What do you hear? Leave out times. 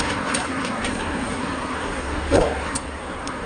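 Street traffic.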